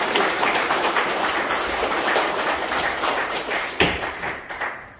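A room full of people applauding, many hands clapping together, dying away near the end. A single sharp knock sounds about four seconds in as the clapping fades.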